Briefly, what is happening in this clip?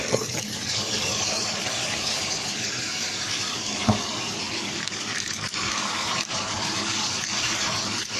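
Shark vacuum cleaner running with its crevice tool in a pile of fluff, popcorn kernels and craft bits on carpet: a steady rush of suction with scattered clicks and rattles as hard bits are pulled up the hose.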